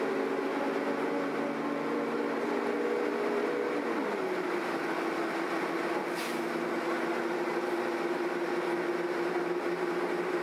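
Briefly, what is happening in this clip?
Karosa B941 articulated city bus's diesel engine pulling under load.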